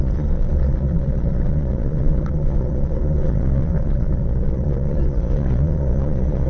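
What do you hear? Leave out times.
Steady wind rumble on the microphone of a bicycle-mounted camera riding downhill, mixed with the hum of tyres on asphalt.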